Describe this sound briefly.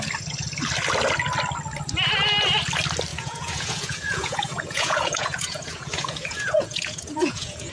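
Shallow river water splashing and trickling as hands grope through mud and water-hyacinth roots for fish, in irregular short splashes.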